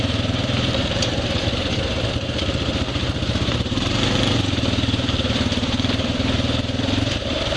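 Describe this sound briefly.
ATV engine running steadily under way, its pitch stepping up and down a few times as the throttle changes.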